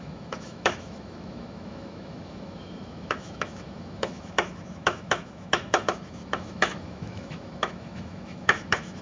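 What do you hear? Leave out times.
Chalk on a chalkboard as a diagram is drawn.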